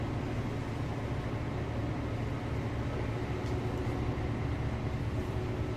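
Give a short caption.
Mercedes-Benz O405GN² articulated bus running, a steady low engine drone with slight shifts in pitch.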